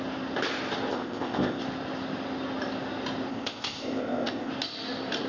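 Sharp metal taps and clicks of a hand tool working on an aluminium motorcycle engine crankcase, a few scattered through, over a steady workshop hum.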